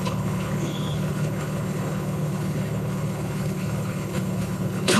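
A vehicle engine idling with a steady low hum. Just over five seconds in, a sudden loud burst of a woman's laughter breaks in.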